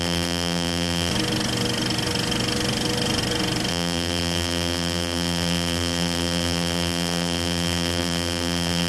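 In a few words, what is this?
electrical hum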